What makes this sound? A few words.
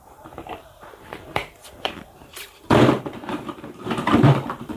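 humming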